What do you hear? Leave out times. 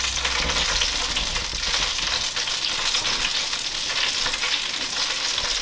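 Hot oil sizzling and crackling steadily as chicken deep-fries.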